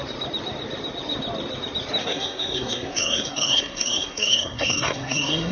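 A bird chirping: a short string of quick rising chirps, about three a second, after a fast run of high ticks. Under it is a steady rush of wind and bicycle tyres rolling on paving stones.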